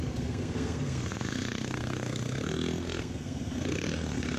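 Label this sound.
motorcycle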